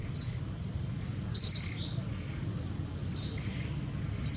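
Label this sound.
bird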